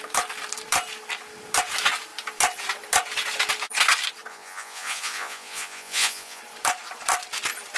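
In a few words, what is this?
wood handling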